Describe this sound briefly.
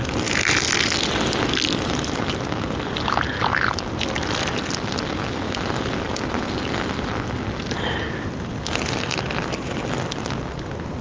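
Boiling water poured from a pot onto a knife and an axe head lying on a log, splashing and pattering on the steel and wet bark, with scattered crackles.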